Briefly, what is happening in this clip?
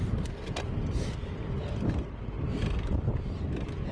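Wind buffeting an action camera's microphone as a bicycle is ridden fast on a paved road, with the tyres rolling on asphalt and occasional knocks from bumps.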